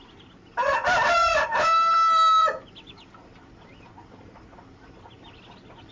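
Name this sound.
rooster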